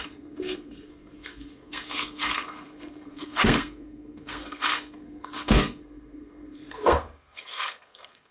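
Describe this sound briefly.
Aluminium foil crinkling and rustling as it is taken off a round metal cake pan, in a run of short crackly bursts.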